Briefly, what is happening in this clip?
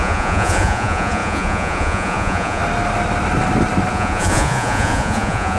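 Large Caterpillar wheel loader's diesel engine running.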